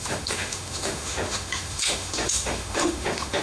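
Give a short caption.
A person chewing and biting soft, wet food (blistered green chili peppers and braised pork), with many irregular sharp mouth clicks and smacks.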